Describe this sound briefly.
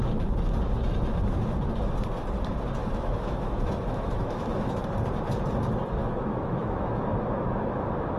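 Steady running noise of a tram heard from on board.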